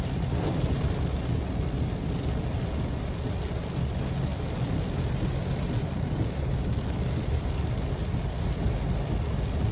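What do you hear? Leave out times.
Heavy rain drumming on a car, heard from inside the cabin as a steady rushing noise with a deep rumble.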